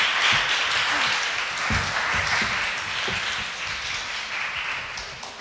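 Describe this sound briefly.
Audience applauding.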